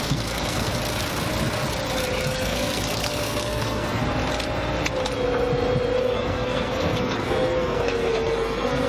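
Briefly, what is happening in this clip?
Ropa Tiger 6S self-propelled six-row sugar beet harvester running under load.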